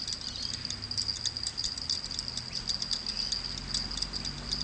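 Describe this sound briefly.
Insects trilling in a steady, high-pitched chorus of rapid pulses, with a low rumble underneath.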